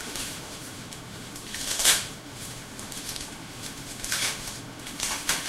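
Gift wrapping paper and packaging rustling and crinkling in short bursts as presents are handled, loudest about one and a half seconds in, over a steady low hum.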